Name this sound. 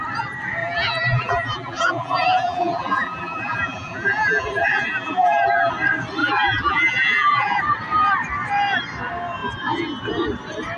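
crowd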